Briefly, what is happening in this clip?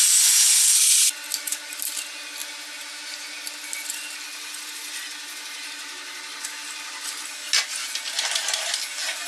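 Table saw running.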